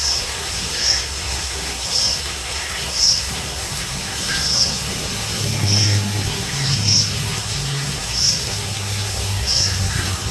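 A bird repeating a short high chirp about once a second. A low hum swells about halfway through and fades again.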